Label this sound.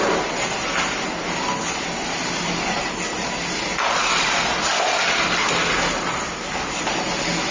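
sumo robot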